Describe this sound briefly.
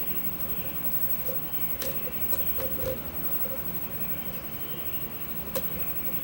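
Lock pick and tension wrench working the pins of a brass key-in-knob lock cylinder: faint scraping as the pick lifts the pins, with a few small sharp clicks.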